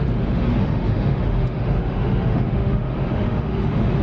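Steady low rumble with a hiss over it, the running noise of a car heard from inside the cabin.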